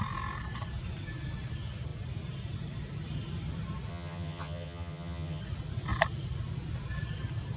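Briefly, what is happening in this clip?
Outdoor tree-canopy ambience: a steady high-pitched drone over a low rumble.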